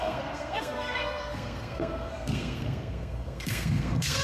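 Kendo fighters' kiai shouts, with a sharp bamboo shinai strike about two seconds in. Near the end comes a loud attack: a sharp strike and shout together with heavy thuds of a stamping foot on the wooden gym floor.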